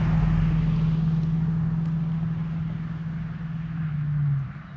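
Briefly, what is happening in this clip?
A passing engine.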